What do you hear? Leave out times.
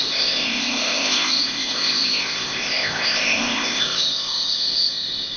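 Handheld electric air blower running in several short bursts, its motor whine rising and falling as the trigger is pulled and released, blowing loose sand out of a foundry sand mould for a brake drum.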